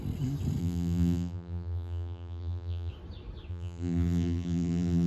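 French bulldog snoring: two long snoring breaths about four seconds apart.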